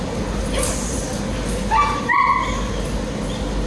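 A dog barks twice in quick succession, two short high barks about two seconds in, the second louder.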